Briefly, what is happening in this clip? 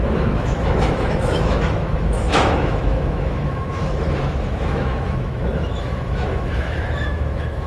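CN potash train's covered hopper cars rolling across a steel girder bridge: a steady rumble of wheels on rail.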